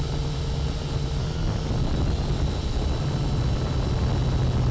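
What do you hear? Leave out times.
Syma X8C quadcopter's motors and propellers running steadily in flight, a constant whine heard from the Yi camera mounted on the drone.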